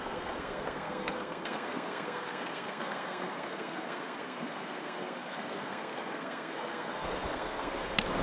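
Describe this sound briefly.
Small shallow creek running steadily over rocks and woody debris.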